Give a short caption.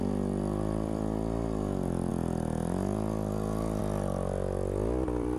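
Motorcycle engine revving hard under load on a steep dirt-trail climb, its pitch rising and falling repeatedly as the throttle is worked.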